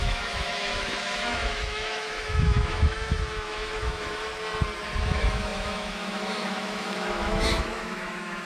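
Small camera drone hovering: a steady whine of several propeller tones at once, with irregular low rumbles underneath.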